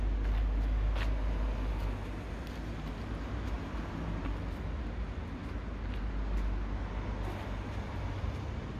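Steady low rumble of street traffic, with a few short taps of a football being kicked across tiles.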